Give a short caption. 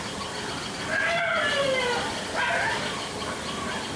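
Animal calls in the background.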